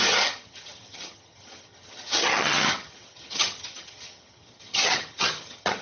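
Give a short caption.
Plastic and paper wrapping on a large flat parcel being torn and rustled open by hand, in about six short, loud bursts with quieter pauses between.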